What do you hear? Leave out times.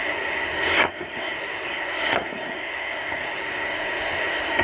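A kitchen knife cutting through an onion on a plastic cutting board.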